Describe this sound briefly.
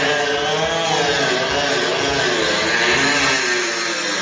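Handheld power tool cutting into the sheet metal of a 1949 Buick door, with a steady, harsh hiss.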